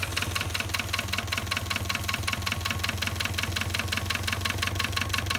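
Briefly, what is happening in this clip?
Sailing yacht's inboard diesel engine running at idle just after a cold start, with a steady, fast, even beat, heard close up in the engine compartment.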